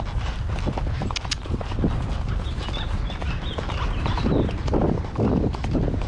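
A horse's hoofbeats on a grass track, heard from the saddle, in a steady rhythm over a constant low rumble.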